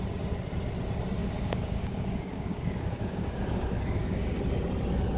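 A car running, heard from inside the cabin: a steady low rumble with a rush of air. There is a single faint click about one and a half seconds in.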